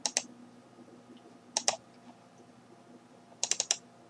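Computer mouse clicking: a double click about a quarter second in, another just before two seconds, and a quick run of four or five clicks near the end.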